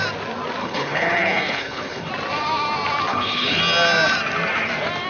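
A flock of sheep bleating, about five separate wavering bleats, one after another.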